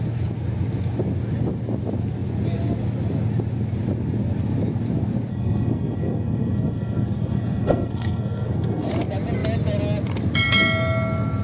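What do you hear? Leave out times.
Lamborghini Huracán's V10 engine running at a steady low idle as the car rolls slowly, with no revving.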